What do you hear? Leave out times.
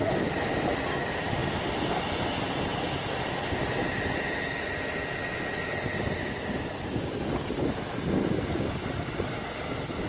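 Fire truck engine running steadily.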